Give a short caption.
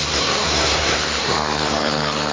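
Ultrasonic cleaning tank running with its liquid-circulation (microbubble) pump: a steady hum with a hiss over it, unchanging throughout.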